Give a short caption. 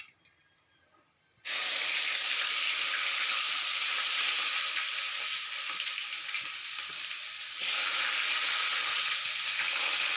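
Hot oil sizzling loudly in a steel kadai as a tempering of mustard seeds and curry leaves fries.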